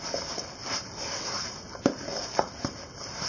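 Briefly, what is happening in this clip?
A hand mixing sticky sourdough dough of flour, water and starter in a plastic bowl, giving irregular soft clicks and crackles as the fingers squeeze the dough and brush the bowl's sides.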